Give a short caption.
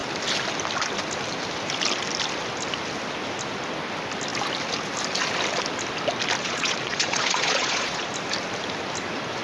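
Shallow pond water splashing and sloshing as hands and legs churn through it while feeling for fish among the weeds, over a steady hiss.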